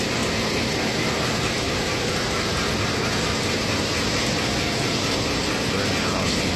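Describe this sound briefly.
Model train running on a shelf layout: a steady rolling noise with no distinct chuffs, whistles or clicks.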